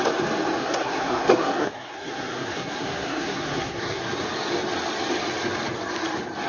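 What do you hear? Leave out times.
Gauge 1 model trains running on their track: a steady whirring, rumbling run of motor and wheels, with occasional sharp clicks at the rail joints. It is loudest while the coaches pass close by.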